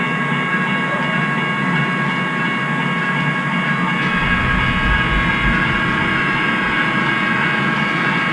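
HO scale model train approaching, its sound-equipped diesel locomotives giving a steady running sound with several high, even tones. A low rumble comes in for a couple of seconds midway.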